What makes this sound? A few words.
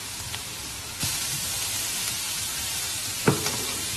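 frying vegetables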